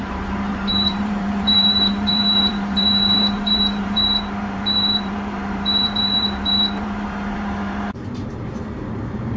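Midea electric cooker's control panel beeping as its dial is turned to set the cooking timer: about a dozen high beeps, some short and some longer, in quick succession. Underneath runs a steady low hum that cuts off about eight seconds in.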